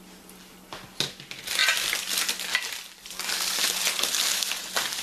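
Packing wrap on a parcel of gun parts being torn open and crinkled by hand: a couple of knocks about half a second in, then two stretches of crackling.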